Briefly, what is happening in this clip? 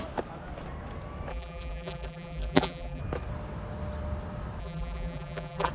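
Baseballs popping into a catcher's mitt.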